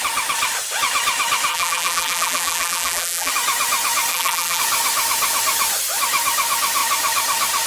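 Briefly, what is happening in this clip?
SprayTech EP2105 electric airless paint sprayer's piston pump running, with a fast steady pulsing and the hiss of spray from the gun tip.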